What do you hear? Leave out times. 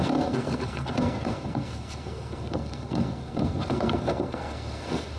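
Corrugated plastic air intake duct being worked onto its fittings by gloved hands.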